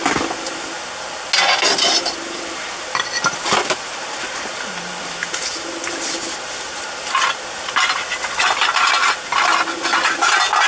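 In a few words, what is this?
metal stove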